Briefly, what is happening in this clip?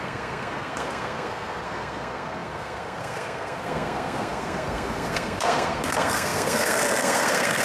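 Skateboard wheels rolling over rough asphalt, broken several times by sharp clacks of the board popping and landing.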